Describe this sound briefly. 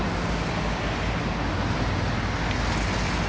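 Steady city traffic noise, an even rumble and hiss.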